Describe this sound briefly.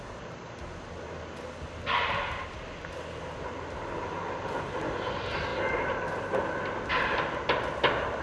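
Large mining power shovel at work.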